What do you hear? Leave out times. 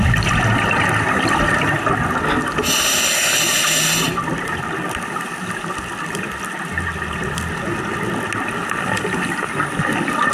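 Scuba breathing heard underwater through a diver's regulator: a low rumble of exhaled bubbles.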